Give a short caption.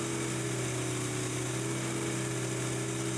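Chevrolet small-block V8 in a C3 Corvette idling steadily while cold, running on its electric choke as the choke plate warms and opens.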